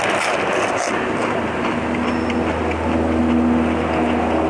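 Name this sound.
cracker crunch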